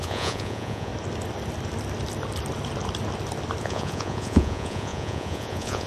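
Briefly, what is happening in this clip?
A dog eating wet, soupy food from a bowl close to a microphone.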